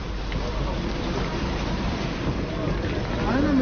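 Steady hiss of railway station platform background noise, with a faint voice near the end.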